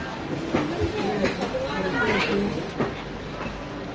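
Background voices of people talking in a busy covered market aisle, with a few sharp clicks and knocks at irregular moments.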